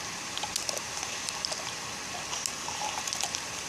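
A pit bull-type dog nosing at and eating food off gravel: a scattering of sharp crunches and clicks, the loudest a little past halfway.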